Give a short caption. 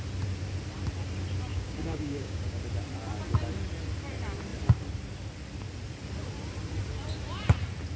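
Volleyball being struck by players' hands.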